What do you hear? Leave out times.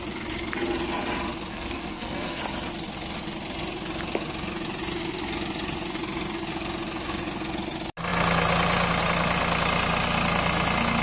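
Sonalika tractor's diesel engine running as it pulls a trailer fully loaded with paddy straw.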